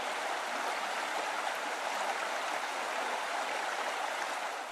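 Water cascading over a stone weir: a steady rush of falling, splashing water, fading out near the end.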